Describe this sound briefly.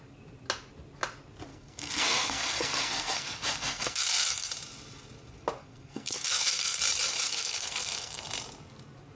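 Coarse dishwasher salt granules poured from a plastic bottle into a glass bowl, a rattling hiss that comes in several spurts with short pauses between. A few light clicks come just before the first pour.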